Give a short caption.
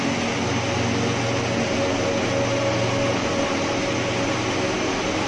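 Mountain stream rushing over boulders in white-water rapids: a steady, even rush of water.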